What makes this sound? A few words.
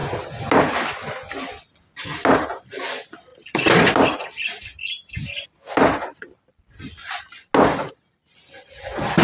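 tools on rock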